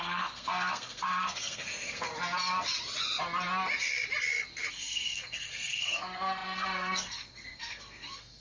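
Domestic fowl calling: a string of short, evenly repeated calls a few times a second, then longer, busier runs of calls with some higher squeals, dying down for the last couple of seconds.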